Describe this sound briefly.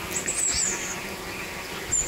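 Bees buzzing faintly at flowering anise hyssop.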